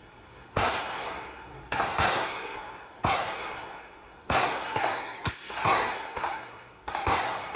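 Rifle gunshots, about eight over eight seconds, some in close pairs, each sharp crack trailing off in an echo; among them the 6.5 Creedmoor AR-style rifle fired from the bench.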